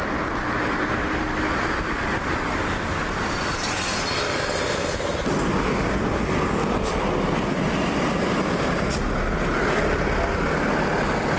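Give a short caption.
Road traffic heard from a moving bicycle.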